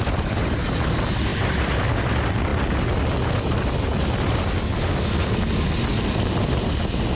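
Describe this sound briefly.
Go-kart engine running at racing speed, heard through an onboard microphone, under loud, steady wind and road noise.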